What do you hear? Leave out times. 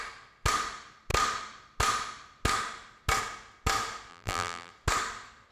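Hammer blows on the steel top of a grey Ferguson tractor's front axle arm, driving the new kingpin down hard.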